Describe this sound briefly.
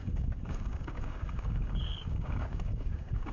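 Downhill mountain bike clattering over a rocky dirt trail: tyres crunching over stones and the bike rattling with rapid irregular knocks, over a heavy low rumble.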